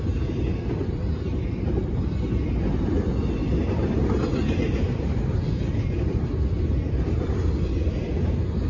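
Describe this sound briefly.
Double-stack intermodal container cars rolling past at speed on steel wheels and rail, a steady heavy rumble that does not let up.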